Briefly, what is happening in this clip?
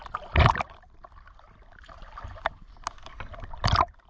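River water sloshing and splashing close to the microphone as a person wades through it.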